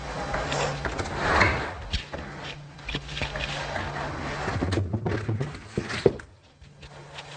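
A dark plastic slatted bench being grabbed and dragged across a tile floor, with scraping, rattling and clunking, and a sharp knock about five and a half seconds in as it is set down. A steady low hum runs underneath.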